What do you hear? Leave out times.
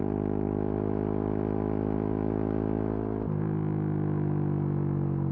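Yamaha Y15ZR's 150 cc single-cylinder four-stroke engine pulling hard and shifting up.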